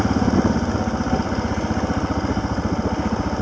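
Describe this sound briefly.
Small engine of an off-road vehicle, heard from on board as it drives, running steadily and swelling a little louder a few times.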